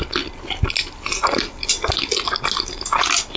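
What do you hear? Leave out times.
Close-miked chewing of a soft jelly-filled donut, with wet mouth clicks and smacks throughout.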